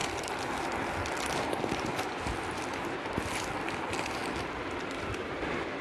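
Steady background hiss with faint rustling and light clicks as a fabric makeup brush roll is untied and unrolled and its brush handles knock together.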